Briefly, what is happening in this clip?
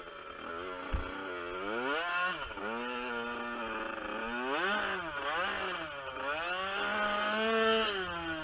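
Kawasaki KX65's small two-stroke single-cylinder engine revving hard as the dirt bike is ridden, its pitch climbing through each gear and dropping as the throttle is eased or it shifts, with wind rumble on the microphone.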